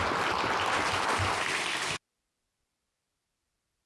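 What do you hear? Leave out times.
Audience applauding steadily.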